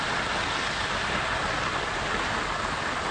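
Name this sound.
skiing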